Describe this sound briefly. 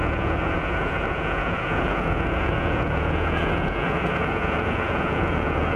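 Volvo B7RLE bus heard from inside the rear of the saloon: a steady low engine drone under a loud, even rushing of the engine cooling fan, unchanging throughout.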